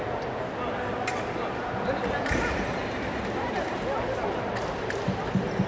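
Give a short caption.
Fencing-hall background: indistinct voices of people around the hall, with scattered sharp clicks and knocks.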